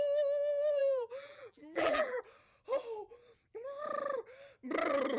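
A man's exaggerated wordless vocal sounds. First comes one long held high "ooh" of about a second and a half, then a string of short gasps and exclamations. Near the end are fluttering, shivering "brrr" sounds of being cold.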